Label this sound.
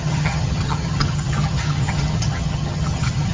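monkey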